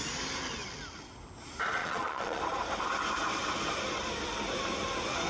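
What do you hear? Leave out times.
Cordless drill spinning a 64 mm hole saw through a van's plastic bumper trim.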